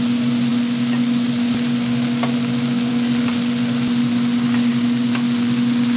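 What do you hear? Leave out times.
Steady hum of restaurant-kitchen machinery at one constant pitch, under an even hiss, with a few faint scattered clicks.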